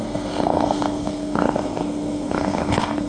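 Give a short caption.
A kitten purring steadily while being petted.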